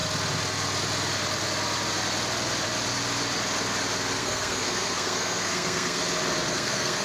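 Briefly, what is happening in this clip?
Small petrol engine fitted to a homemade car, running steadily at an even speed.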